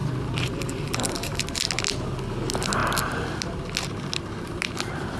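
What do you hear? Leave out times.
Small plastic wrapper crinkling and tearing as it is opened, with scattered light clicks of tiny plastic toy pieces and tweezers.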